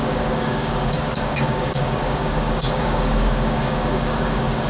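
Five light, sharp clicks of computer input while rotating a model in Blender, spread unevenly between about one and three seconds in, over a faint steady low hum.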